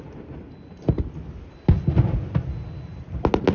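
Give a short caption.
Aerial fireworks display.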